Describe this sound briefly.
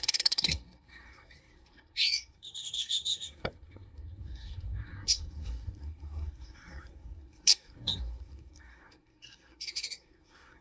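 Lovebirds calling: scattered short, sharp chirps and squawks.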